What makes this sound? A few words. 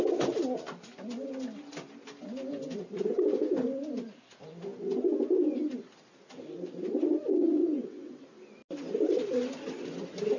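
pigeon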